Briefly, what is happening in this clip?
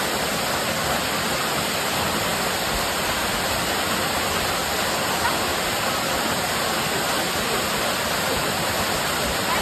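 Waterfall pouring into a pool, a steady rush of water.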